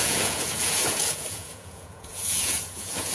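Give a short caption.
Sheets of paper being handled and folded.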